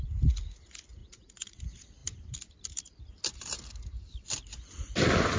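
Scattered light clicks and taps of tent pole sections being handled and fitted together, over a low wind rumble. About four and a half seconds in, a sudden loud rustling and flapping starts as the tent fabric is lifted and shaken out in the wind.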